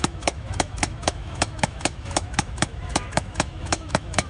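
Stainless-steel mixing tumbler being shaken to toss chanachur, clacking sharply and evenly about five times a second.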